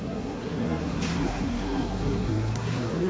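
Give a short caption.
Alexander Dennis Enviro 200 single-deck bus's diesel engine, heard from inside the cabin, rising in pitch as the bus accelerates.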